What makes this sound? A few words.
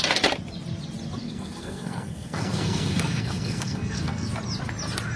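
water splashing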